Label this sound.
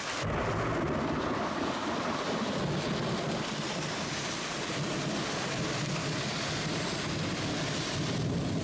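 thunderstorm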